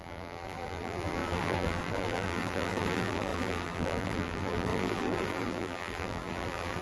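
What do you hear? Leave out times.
Electric rapid-service train running through the station at high speed without stopping.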